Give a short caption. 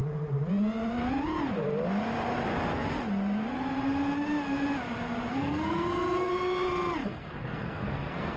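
FPV freestyle quadcopter's Emax Eco 2207 1700 KV motors on 6S with T-motor tri-blade props, whining as they are flown hard. The pitch swoops up and down constantly with the throttle.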